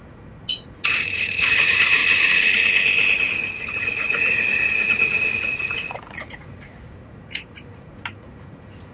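Industrial lockstitch sewing machine stitching a seam for about five seconds with a steady high whine, then stopping with a sharp click. A few faint ticks follow as the work is handled.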